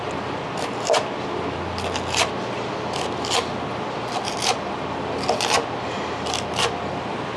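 Kitchen knife cutting through crispy griddle-cooked salmon skin: a scattering of short, crisp crunches and clicks, the loudest about half a second in.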